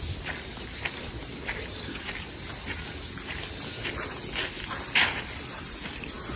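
A steady, high-pitched insect drone outdoors, creeping slightly upward in pitch, with faint regular steps about twice a second and one sharper tap about halfway through.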